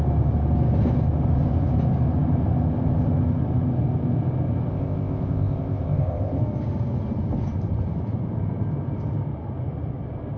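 Caterpillar C9 ACERT diesel of a 2004 Neoplan AN459 articulated transit bus running under way, heard from inside the bus, with a whine above the engine that sags in pitch partway through. The engine sound slowly fades and drops a little near the end as the bus eases off.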